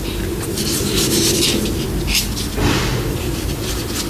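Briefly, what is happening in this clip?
Light scratching and tapping of hands handling a plaster-coated foam board.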